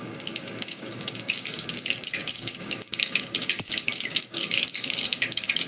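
Mustard seeds spluttering and popping in hot oil in a wide metal pan: a dense, irregular crackle of many sharp pops a second. This is the tempering stage, and it shows the oil is hot enough for the seeds to burst.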